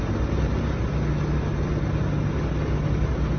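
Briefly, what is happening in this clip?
Steady drone of a B-17 bomber's four Wright R-1820 Cyclone radial engines in flight, heard from inside the fuselage, with a hiss of rushing air over the low engine note.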